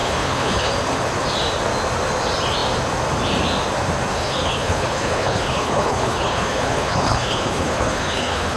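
Woodland ambience: short, high chirping calls from a small animal, repeated about every two-thirds of a second over a steady hiss.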